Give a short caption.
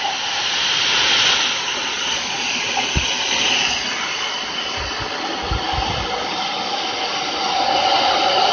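Small electric fan running steadily, a whirring airy rush, with a plastic cup held over it.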